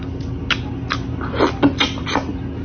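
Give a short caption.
Close-miked eating of fried tilapia and rice by hand: chewing and biting, with scattered sharp mouth clicks and crunches.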